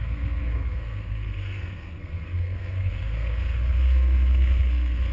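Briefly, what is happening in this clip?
Toyota Hilux driving along a gravel hill track.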